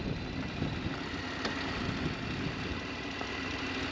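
KTM adventure motorcycle's parallel-twin engine running steadily, picked up muffled through a helmet-mounted GoPro.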